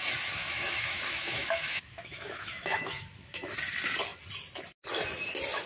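Onions and ginger-garlic paste frying in a large metal wok, a steady sizzle, with a single sharp clink about one and a half seconds in. After that a steel spatula stirs and scrapes the masala against the wok in uneven strokes with short pauses.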